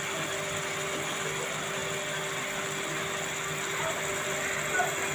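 Fish-head and cabbage curry simmering in a kadai on the stove: a steady soft bubbling hiss with a faint low hum, which cuts off abruptly near the end.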